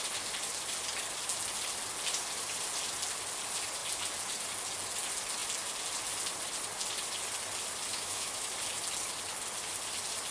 Broads Rd, Lusaka, Zambia - Lusaka heavy rains....
soundscapes of the rainy season...